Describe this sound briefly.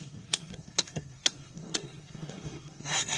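An axe chopping creek ice.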